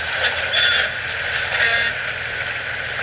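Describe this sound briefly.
Nissan Patrol GR engine running steadily at low revs as the 4x4 crawls through a deep muddy rut, with a steady hiss over it and a few faint clicks.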